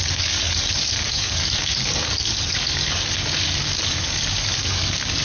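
Chopped garlic and whole spice seeds sizzling in hot oil in a stainless steel wok: a steady frying hiss with fine, quick crackles throughout.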